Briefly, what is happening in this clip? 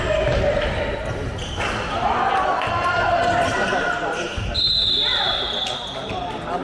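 A handball bouncing on a wooden sports-hall floor as players dribble, with footsteps and players' and spectators' voices echoing in the large hall.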